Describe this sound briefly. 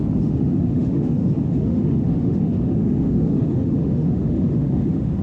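Steady low roar of an Airbus A320's engines and rushing air, heard inside the passenger cabin in flight.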